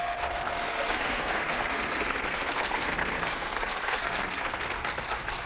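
Studio audience applauding, an even spatter of clapping. A steady held tone sounds over it at first and fades out about a second in.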